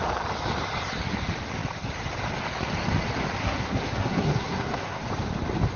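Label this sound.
wind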